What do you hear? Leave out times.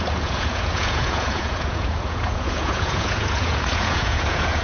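Calm sea water lapping and washing against a pebble shore and rocks, a steady wash of noise that swells a little now and then, over a low wind rumble on the microphone.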